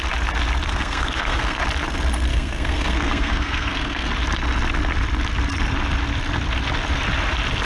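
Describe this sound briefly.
Mountain-bike tyres rolling and crunching over a loose gravel road on a descent, with small stones clicking and the bike rattling, under steady wind rumble on the bike-mounted action camera's microphone.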